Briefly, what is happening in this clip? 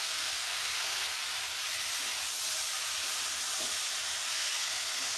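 Chopped vegetables sizzling in oil in a nonstick pot, a steady frying hiss, while a spatula stirs them with light scrapes now and then. The spiced vegetables are being sautéed (kasha) for khichuri.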